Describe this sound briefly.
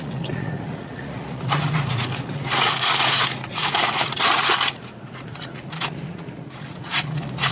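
Close-up chewing and crunching of crispy breaded fried food.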